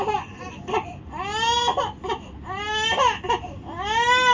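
Infant crying in three short wails, each rising and then falling in pitch, the last the longest and loudest near the end. She is fussing as she is being dressed.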